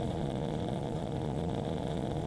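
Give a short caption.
Tecnam P2010 single-engine light aircraft in flight, heard from inside the cockpit: the piston engine and propeller drone steadily with a constant hum under an even rush of noise, unchanging in pitch and level.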